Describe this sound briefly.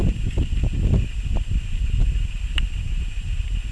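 Wind rumbling and buffeting on the camera's microphone, in gusty stretches.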